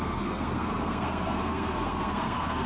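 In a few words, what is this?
piling rig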